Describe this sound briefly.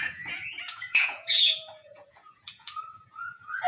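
Caged songbird singing a varied run of short chirps, whistles and gliding notes.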